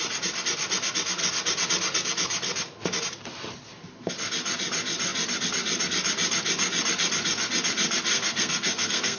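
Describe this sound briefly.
A drawing tool rubbing on paper in rapid back-and-forth strokes, as in colouring or shading. It stops briefly a few times.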